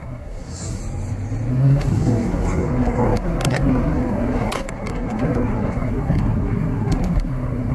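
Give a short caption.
The 6.4-litre SRT Hemi V8 of a Dodge Challenger R/T Scat Pack running, heard from inside the cabin.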